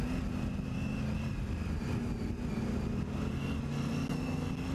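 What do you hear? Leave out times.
Triumph Daytona 675's three-cylinder engine riding through city traffic, with wind noise.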